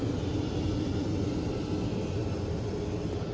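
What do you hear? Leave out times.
Steady cabin noise of a Boeing 787 airliner: a low rumble and rush of engine and airflow noise.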